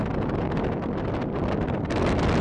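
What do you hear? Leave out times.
Wind buffeting the microphone on the open deck of a ferry under way.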